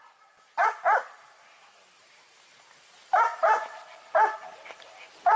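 Hunting dog barking on a wild boar hunt: short high barks, mostly in quick pairs, about eight in all, with quiet gaps between.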